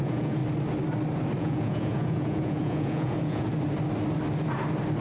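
A steady low hum with an even hiss over it, holding two unchanging low tones.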